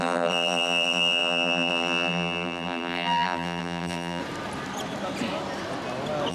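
A loud, long high-pitched signal tone, held steady for about two and a half seconds, marks the start of a wrestling bout. Voices sound under it, a short shout comes right after it ends, and then low background chatter follows.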